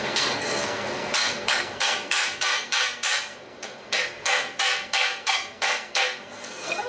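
Steel chipping hammer rapping slag off a freshly laid rutile-electrode fillet weld on steel plate: about sixteen quick metallic strikes, roughly four a second, with a short pause in the middle. They start after a steady noise cuts off about one and a half seconds in.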